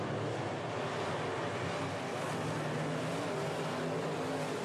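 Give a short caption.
A field of semi-late model dirt track race cars running their V8 engines hard. The engines blend into one loud, steady drone whose pitch wavers as the pack circles the track.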